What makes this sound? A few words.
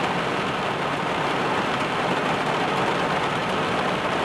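rain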